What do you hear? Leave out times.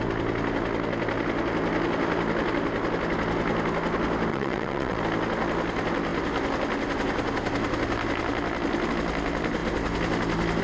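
Bell AH-1S Cobra attack helicopter's two-bladed rotor beating in rapid, continuous pulses over a steady turbine hum.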